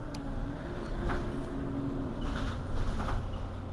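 Mercedes-Benz Citaro city bus engine idling at a standstill: a steady low hum, with a few short bursts of hiss over it, about a second in and around the three-second mark.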